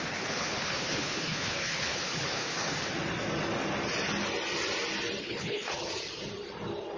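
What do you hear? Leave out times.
Oxy-fuel cutting torch hissing steadily as it burns through steel, with a low steady hum underneath.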